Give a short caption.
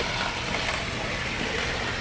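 Model-railway drive running steadily: an even, hissing whir of a small electric motor, gears and wheels on the track, with a faint low hum underneath.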